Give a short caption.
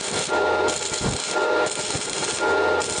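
Stick-welding (MMA) arc crackling and sizzling steadily as the electrode burns.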